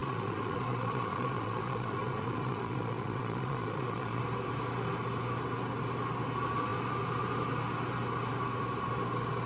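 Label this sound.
propane torch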